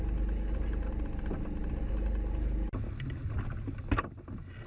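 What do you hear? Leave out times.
Wind buffeting the microphone and water rushing along the hull of a small sailboat under way, with scattered sharp knocks and clicks.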